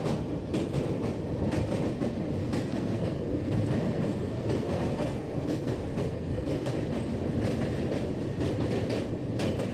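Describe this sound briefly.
Janshatabdi Express passenger train running at speed, heard from beside the coach: a steady rumble with a constant run of clickety-clack from the wheels over rail joints as it crosses a steel truss bridge.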